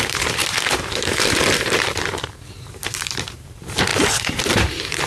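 Clear plastic zip bag crinkling as it is handled, in irregular crackles with two brief pauses midway.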